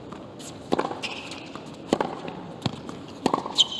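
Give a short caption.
A long tennis rally on a hard court.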